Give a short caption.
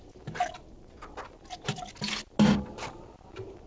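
Plastic bottles and a measuring cup being handled: faint clicks and rustles.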